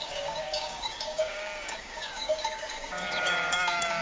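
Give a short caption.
A flock of sheep bleating.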